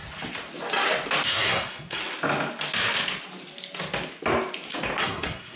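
Irregular short scraping and crackling noises, a few louder than the rest, as a hand tool strips the plastic sheathing back from the ends of electrical cable.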